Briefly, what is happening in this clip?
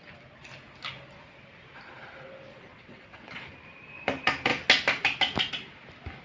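Hard-boiled eggs being peeled by hand.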